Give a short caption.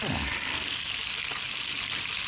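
Pieces of brown trout sizzling steadily in oil in a frying pan over a camp stove.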